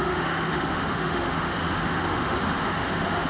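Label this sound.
truck engine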